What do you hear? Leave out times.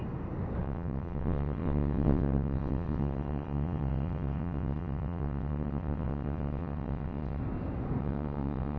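Motorcycle engine running and road noise while riding in busy city traffic, with other motorbikes and cars passing.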